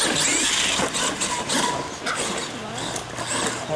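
A radio-controlled monster truck driving over a dirt track, its motor and drivetrain running with tyres crunching on the dirt, with voices in the background.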